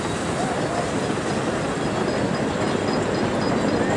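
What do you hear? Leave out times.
A Puffing Billy narrow-gauge train coming downhill and rolling past, its rumble growing steadily louder, with a few short bursts of noise along the way.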